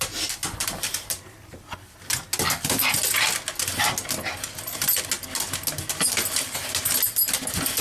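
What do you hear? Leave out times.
A dog rooting through bags and boxes of dog treats, the packaging rustling, crinkling and knocking in many short clicks.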